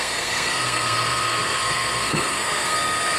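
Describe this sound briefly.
Electric heat gun running steadily, its fan blowing hot air to warm freshly poured epoxy in a guitar's purfling channel and bring up the bubbles.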